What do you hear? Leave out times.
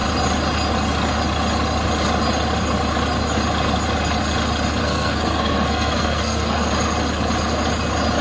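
Truck-mounted borewell drilling rig running steadily while drilling: a loud, constant drone of its engine and air compressor, with the noise of the drill working in the hole and no change through the stretch.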